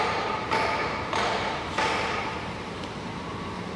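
A hammer striking steel: four ringing blows about two-thirds of a second apart, each leaving a metallic ring that fades, then steady background noise.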